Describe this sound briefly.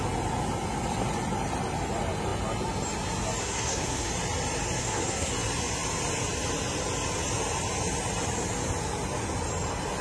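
Steady jet engine noise from aircraft running on the airport apron.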